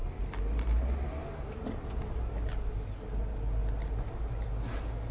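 A car driving, with a steady low rumble of engine and road and scattered small clicks and knocks.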